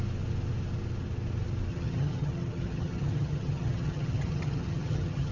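Steady low electrical or room hum with a faint constant tone above it, the background of a voice recording. A few faint clicks come about four to four and a half seconds in.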